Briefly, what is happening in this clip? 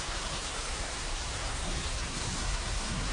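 Steady rain falling, with scattered drop ticks over an even hiss.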